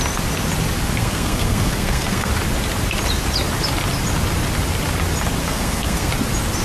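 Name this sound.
rain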